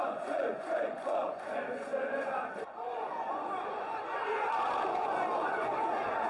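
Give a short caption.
Football stadium crowd noise from the home fans.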